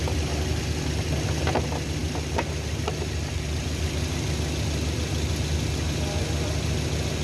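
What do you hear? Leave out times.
Toyota Yaris engine idling steadily with its new ignition coil, running smoothly with the misfire cured.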